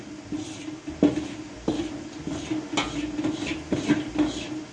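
Metal spatula scraping and clinking against a wok as it scoops fried garlic out of the oil, about one sharp knock a second, over a steady low hum.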